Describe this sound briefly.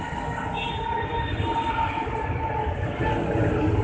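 A low background rumble that grows steadily louder, with faint, drawn-out high squealing tones over it.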